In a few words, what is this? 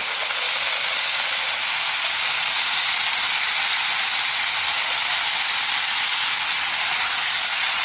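frying food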